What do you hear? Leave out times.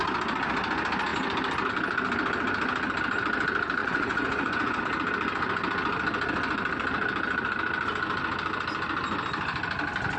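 Engine sound, steady and continuous, laid over a plastic toy tractor pulled along on a string.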